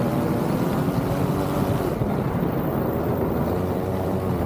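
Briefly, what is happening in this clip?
Paramotor engine and propeller running in flight.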